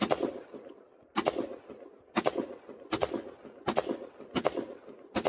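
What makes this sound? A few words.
rifle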